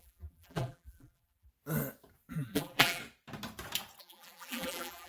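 A bowl knocking against the inside of a bucket a few times, then water sloshing steadily as the bowl is dipped in and fills.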